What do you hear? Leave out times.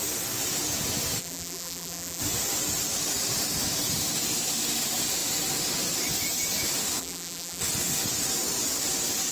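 Gravity-feed compressed-air spray gun spraying a red colour coat over white primer.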